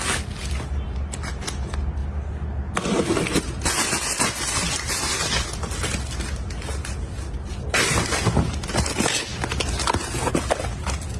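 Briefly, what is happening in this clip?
Clear plastic storage bins and drawers being handled in a refrigerator: plastic clicking, tapping and sliding.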